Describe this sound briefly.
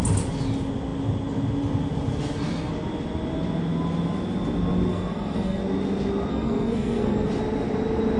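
Siemens NF8U tram's electrical equipment running: a steady hum and low rumble with several tones drifting slowly up and down, and a few scattered clicks.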